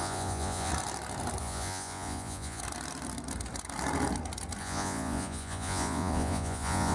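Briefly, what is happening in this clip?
Supercharged 440 big-block V8 of a Plymouth Satellite running with a deep, steady rumble.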